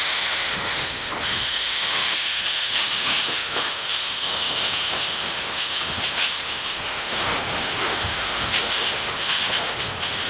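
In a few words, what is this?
fire hose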